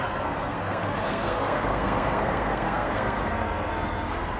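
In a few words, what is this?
rumble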